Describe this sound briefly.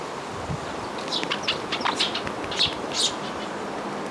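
Great spotted woodpecker pecking at a suet-and-seed ball in a net feeder.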